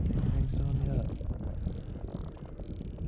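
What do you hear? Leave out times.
Wind buffeting the microphone, a steady low rumble.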